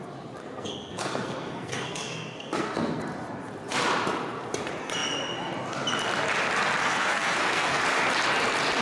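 A badminton rally: sharp racket hits on the shuttlecock and short squeaks of court shoes on the floor mat. About five and a half seconds in, the point ends and the spectators break into steady cheering and applause.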